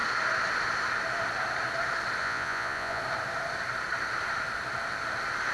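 Whitewater rushing around an inflatable river raft as it runs a rapid, a steady wash of noise that eases off gradually as the raft reaches calmer water.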